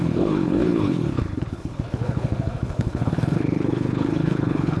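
Dirt bike engine revved in quick blips, then idling with a slow, uneven putter, before settling into a steady, stronger note as the bike pulls away.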